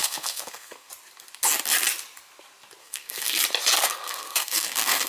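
Plastic shrink-wrap on a Blu-ray steelbook being picked at and torn open: irregular crinkling and tearing in bursts, with a short pause near the middle.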